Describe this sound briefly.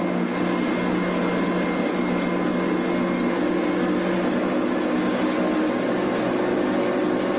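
Electric rack railcar of the Bayerische Zugspitzbahn running at a steady speed: an even, constant whine from its traction motors and gearing over the rumble of the wheels on the track, heard inside the cab.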